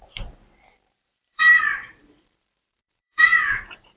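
Two short animal calls, about half a second each and nearly two seconds apart, each a clear pitched cry that falls slightly. Soft chewing sounds come in the first half second.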